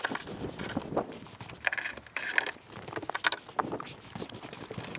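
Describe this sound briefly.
Light, irregular clicks, taps and rustling from a solar panel being handled and fitted onto its roof mounting.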